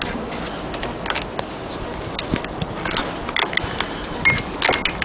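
Scattered clicks and light knocks with no steady rhythm as the metal and wooden parts of an antique Bradbury hand-crank sewing machine are handled. The sharpest cluster comes near the end.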